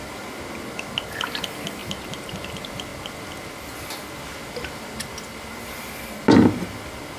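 Homemade liqueur poured from a glass bottle into a small shot glass: a faint run of small trickling ticks and glugs. Near the end the glass bottle is set down on the countertop with one solid knock.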